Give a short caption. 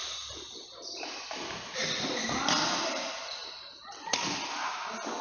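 Badminton rackets striking the shuttlecock in a sports hall: about five sharp, echoing hits at irregular intervals.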